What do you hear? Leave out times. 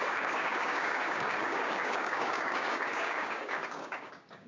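Audience applauding, dense and steady.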